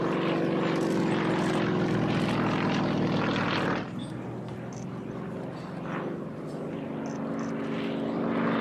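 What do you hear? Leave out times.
Radial-engined propeller aircraft flying by with a steady engine drone.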